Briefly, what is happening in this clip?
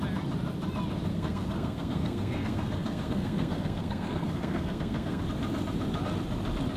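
A 10¼-inch gauge miniature steam locomotive hauling a passenger train, pulling away and running past at a steady level, with the noise of its running gear and wheels on the rails.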